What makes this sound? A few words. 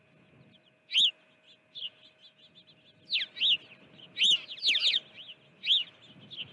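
songbird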